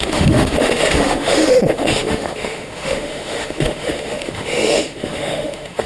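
Mountain bike riding along a wooden boardwalk: the tyres knock on the timber and the bike rattles. The loudest knocks come about half a second in and again about one and a half seconds in.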